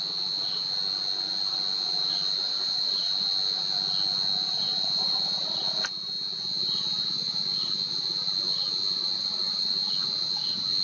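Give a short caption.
Insect chorus: a steady, shrill, high-pitched drone with a faint regular pulse beneath it.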